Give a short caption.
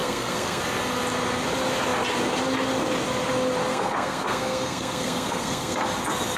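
Volvo wheeled excavator running with a steady hum while its hydraulic boom swings and lowers the bucket.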